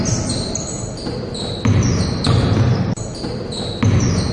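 A basketball bouncing on a hardwood gym floor: a few separate, unevenly spaced bounces that echo in the hall.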